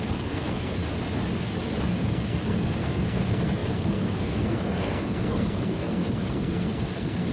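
Steady running noise in the cab of a moving 2-8-0 steam locomotive, Southern 630: a low rumble under a constant rushing hiss, with no separate exhaust beats or clicks standing out.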